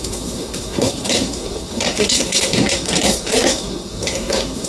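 Irregular clicks and taps of a toy box and its packaging being handled and pried open by hand, over a faint steady hum.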